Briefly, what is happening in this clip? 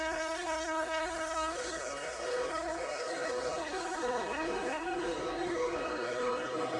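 Diesel freight locomotives passing a grade crossing.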